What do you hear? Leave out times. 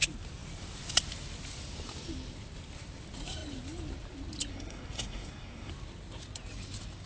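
Scattered sharp clicks and taps in small clusters, from a small knife cutting and peeling garlic and onion by hand, with pieces dropping into the pot, over a faint low rumble.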